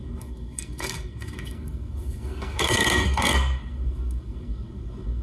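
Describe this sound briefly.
Light clicks from handling the bared plastic and circuit-board internals of an Oral-B electric toothbrush.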